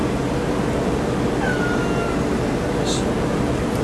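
A cat's single short meow about one and a half seconds in, falling slightly in pitch, over a steady low hum, with a brief soft hiss a little later.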